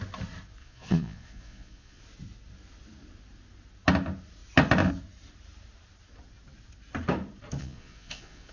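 Carved wooden cabinet doors being handled, giving several dull wooden knocks: a pair about half a second in, the loudest pair around the middle, and two more near the end.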